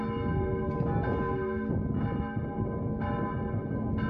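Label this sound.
church bell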